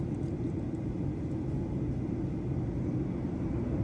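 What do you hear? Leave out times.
Jet airliner cabin noise on descent: the steady low rumble of the engines and airflow heard through the cabin.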